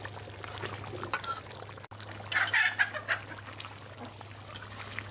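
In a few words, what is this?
simmering curry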